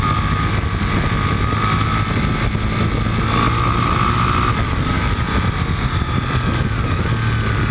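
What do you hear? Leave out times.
Motorcycle engine running hard on a track lap, heard from the bike itself.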